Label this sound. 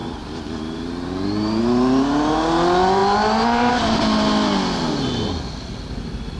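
motorcycle exhaust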